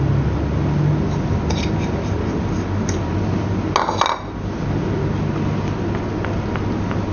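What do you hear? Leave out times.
A few sharp clinks of dishes and utensils, one ringing briefly, as pizza toppings are spread on a baking tray, over a steady low hum.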